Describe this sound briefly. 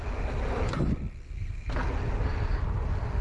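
Wind buffeting the microphone over the rumble of mountain bike tyres rolling on a packed-dirt jump line.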